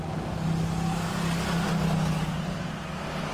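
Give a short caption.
Sport motorcycle engines and exhausts as the bikes pass one after another through tight bends, revving up and down as the riders roll off and accelerate, with abrupt changes in the engine note as one pass gives way to the next.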